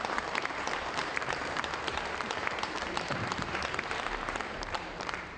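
Theatre audience applauding, a dense steady clapping that begins to thin out near the end.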